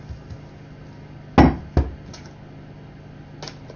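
A tarot deck handled against a table: two sharp knocks, the first and loudest about one and a half seconds in, the second just after, then a few light clicks as a card is drawn.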